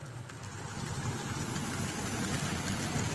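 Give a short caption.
N-scale Kato Santa Fe Super Chief model train running past on Atlas track: a rolling whir with fine, rapid clicking of wheels on the rails.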